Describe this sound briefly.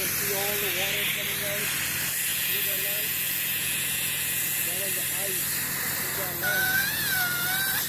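Diesel truck engine idling.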